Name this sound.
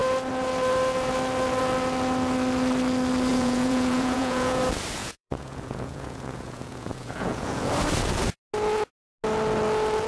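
aircraft engine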